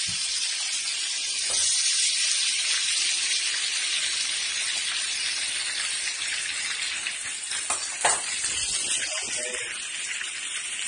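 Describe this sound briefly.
Catfish fillets frying in a hot buttered pan. A few sharp clicks come first.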